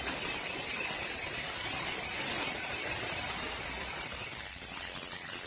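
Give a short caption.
Novatec D742SB rear freehub ratcheting as the wheel spins freely: the pawls click so fast that they merge into a loud, high buzz, the 'cricket' freehub sound.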